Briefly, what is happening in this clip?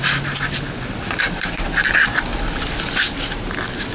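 Hands working blue tape and paper: scattered crinkling, rustling and small ticks as the tape is wrapped round a screw shank and a paper cone is rolled onto it to form a blowgun dart's flight.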